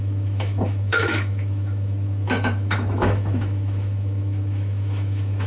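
A handful of short clinks and knocks of a metal spoon and kitchenware: a close pair about half a second in, a couple more in the middle, and the loudest near the end. A steady low hum runs underneath.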